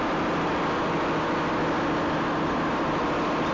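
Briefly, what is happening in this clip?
Detroit Diesel 6-71 two-stroke inline-six diesel running loud and steady, shortly after a cold start.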